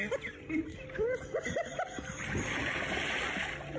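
A person splashing into a swimming pool off an inflatable float, a burst of splashing water about two and a half seconds in, with people's voices and laughter around it.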